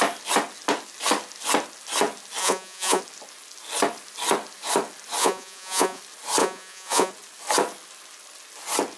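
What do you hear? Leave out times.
A chef's knife slicing carrots into rounds on a plastic cutting board.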